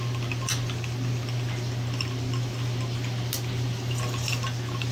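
A steady low hum with a few small, sharp clicks, the first and clearest under a second in, as china teacups are tapped together in a toast and then sipped from.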